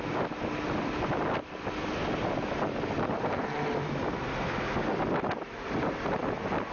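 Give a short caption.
Engine, wind and road noise inside a car's cabin while it is driven hard around a racetrack, loud and steady.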